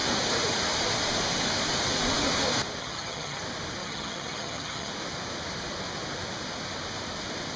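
Steady rush of a small waterfall pouring into a rocky pool. About two and a half seconds in it drops suddenly to a quieter, steady rush of running water.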